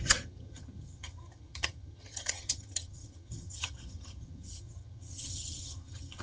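Silver foil bromide packet handled with crackles and light clicks, then torn open with a short rip about five and a half seconds in as a photo card is pulled out.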